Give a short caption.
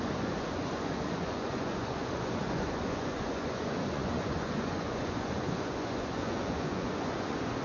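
Whitewater rapids rushing steadily over a rocky river drop, a constant roar of churning water.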